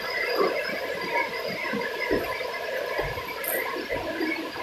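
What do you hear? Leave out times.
Waterfall pouring into a pool.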